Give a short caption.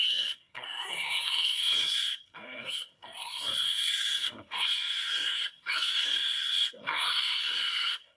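A pig squealing over and over.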